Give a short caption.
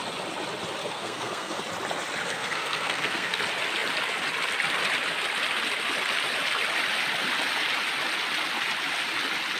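Shallow stream rushing over sloping rock slabs in small cascades.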